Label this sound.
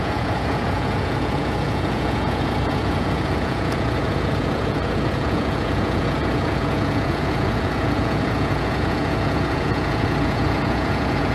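truck engine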